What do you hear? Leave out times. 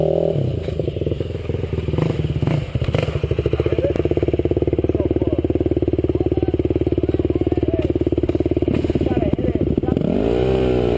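Motocross dirt bike engine under way, its pitch climbing and dropping repeatedly as the rider works the throttle and shifts gears, heard close from a camera mounted on the bike. One sharp knock late on.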